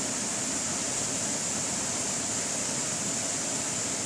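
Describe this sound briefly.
Waterfall cascading into a pool: a steady rushing of falling water.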